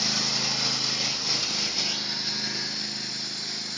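John Deere riding lawn mower's engine running steadily with the cutting blades engaged, a constant hum that slowly grows fainter as the mower moves away.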